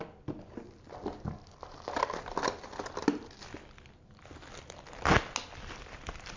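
Crinkling and rustling of a colourful package's wrapping as it is cut with a knife and torn open by hand, with a louder tear about five seconds in.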